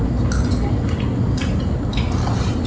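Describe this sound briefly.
A few light, scattered clinks and handling sounds of spoons and plates as people eat by hand from a shared dish.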